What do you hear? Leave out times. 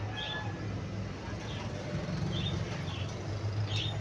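Electric pet clipper running with a steady low hum, with short high chirps scattered irregularly over it.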